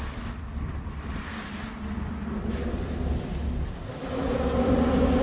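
A boat motor running steadily under way, with wind on the microphone. About four seconds in, a louder engine drone builds and grows to the loudest point near the end.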